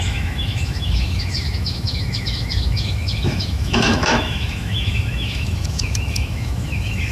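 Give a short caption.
Outdoor background noise with small birds chirping repeatedly, and three short sharp knocks spread through it, the last one the loudest.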